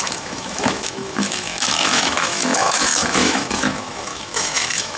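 Rustling, scraping and a string of light knocks as objects are picked up and handled close to the microphone, busiest in the middle of the stretch.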